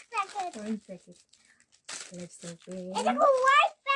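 A crinkly foil wrapper rustling and tearing as small hands pull it open, with a short sharp burst of crinkling about two seconds in. Voices are heard at the start and again near the end.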